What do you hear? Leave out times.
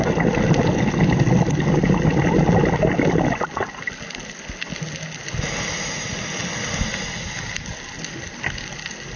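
Scuba regulator breathing underwater.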